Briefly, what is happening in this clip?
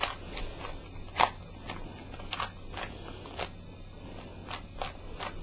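Plastic Rubik's cube being scrambled by hand, its layers turned quickly.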